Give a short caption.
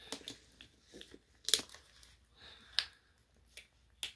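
A young kitten chewing wet cat food from a stainless steel bowl, heard as a string of sharp clicks and smacks.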